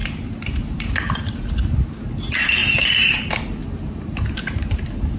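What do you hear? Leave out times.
Irregular clinking and clattering of small hard objects, coming and going in short bursts, over a steady low hum.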